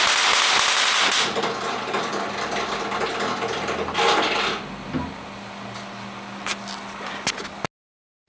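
Rotary spark gap Tesla coil firing: a loud, rapid crackling buzz of sparks that stops about one and a half seconds in. After it comes a quieter steady hum with a few sharp clicks, and the sound cuts off abruptly near the end.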